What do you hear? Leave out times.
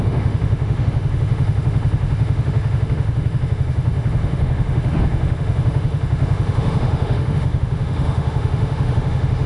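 ATV engine running steadily under way.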